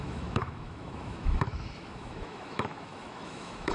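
A basketball being dribbled on an asphalt street: four sharp bounces, roughly a second apart.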